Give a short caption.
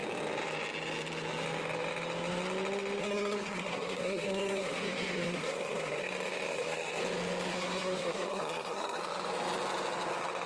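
A pack of 270cc microsprints racing, several engines running hard at once, their pitches rising and falling as the cars pass and go through the turns.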